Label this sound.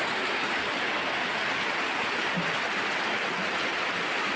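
rain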